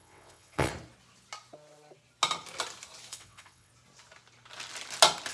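White bowls and dishes set down and handled on a granite countertop: a sharp knock about a second in, some clattering in the middle, and another sharp knock near the end.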